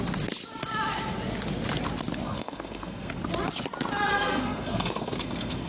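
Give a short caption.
Tennis rally.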